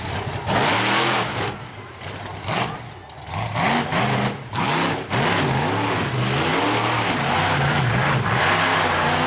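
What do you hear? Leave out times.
The Bounty Hunter monster truck's engine is revving hard in repeated bursts. Its pitch climbs and falls again and again, with several brief drops where the throttle is lifted.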